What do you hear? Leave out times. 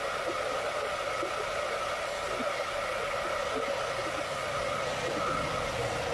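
Handheld hair dryer running steadily on one setting, a rushing whir with a steady hum in it, blowing warm air over a screen-printing screen to dry its fresh coat of photo emulsion.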